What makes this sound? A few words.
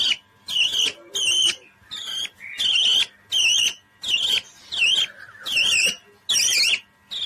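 budgerigar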